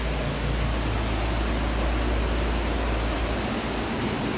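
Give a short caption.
Floodwater rushing across a waterlogged street: a steady, loud wash of water noise.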